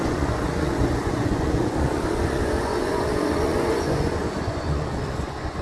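Transport for Wales Class 197 diesel multiple unit pulling away, its diesel engines rising in pitch as it accelerates from about one and a half seconds in, over a low rumble.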